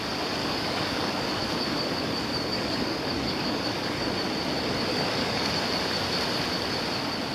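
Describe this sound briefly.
Steady rushing wash of sea surf breaking on a rocky shore.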